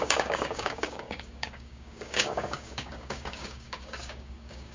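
Paper rustling and crinkling as sheets are handled, with a string of small clicks and taps, busiest in the first second and with another brief rustle about two and a half seconds in.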